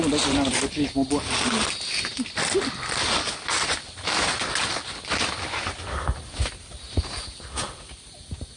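Someone pushing on foot through dense forest undergrowth: leaves and fronds brushing and rustling, with sharp crackles and footsteps. It comes in a run of short swishes and snaps that thins out over the last second or two.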